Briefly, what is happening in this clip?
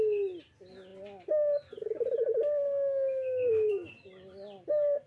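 Male Barbary dove (local puter, ringneck dove) cooing over and over.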